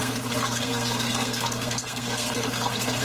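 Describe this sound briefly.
Steady rush and bubbling of water in an aquarium from the running filter and air line, over a low steady pump hum.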